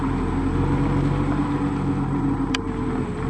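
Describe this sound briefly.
Engine of a small open farm vehicle running steadily under load as it churns through deep mud, growing gradually fainter as it pulls away.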